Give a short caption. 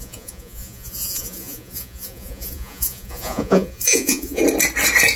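Glass jars and containers being handled on a table, knocking and clinking.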